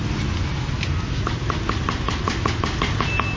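Steady low rumble of street traffic. About a second in, a rapid, even clicking starts, about six or seven clicks a second.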